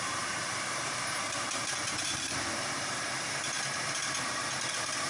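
Off-road 4x4 engine running at a low, steady idle as the vehicle crawls down a rock slab in first gear. Two bursts of crackling clicks come about two and four seconds in, with a low thump between them.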